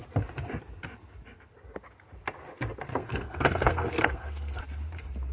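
Dog's collar tags jingling, with scattered taps and scuffs as the dog moves down wooden deck steps.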